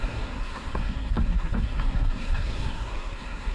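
Wind buffeting the microphone over water rushing and splashing along the hull of a sailing yacht under way, with a few short sharp clicks in the first half.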